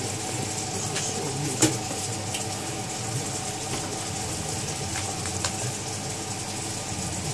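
A dog licking a wound on a person's shin: wet licking with small clicks, the sharpest about one and a half seconds in, over a steady background hum.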